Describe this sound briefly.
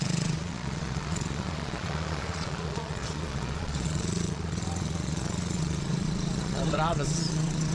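Busy city-street ambience heard on foot: traffic on the street and the indistinct voices of passers-by, over a steady low rumble.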